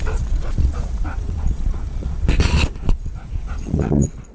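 A dog panting and moving about close by, over a steady low rumble, with one short noisy burst about two and a half seconds in; the sound fades out near the end.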